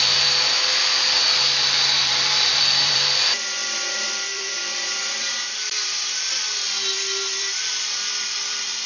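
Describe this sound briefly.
Electric angle grinder with a flap disc grinding down welds on steel brackets.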